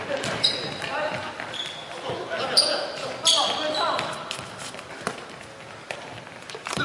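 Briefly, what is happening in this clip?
Futsal match sounds in a large sports hall: players calling out to each other, with the ball being kicked and bouncing on the wooden floor, repeatedly throughout.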